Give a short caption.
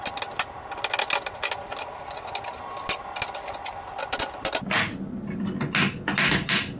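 Screws and a screwdriver clicking and clinking against a metal target face and a wooden case as the large mounting screws are put back in and driven home. The clicks come irregularly throughout.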